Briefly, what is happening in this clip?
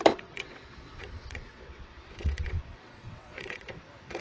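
Hand socket ratchet clicking in short, irregular spells as a bolt is turned.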